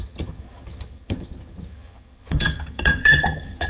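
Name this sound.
gas torch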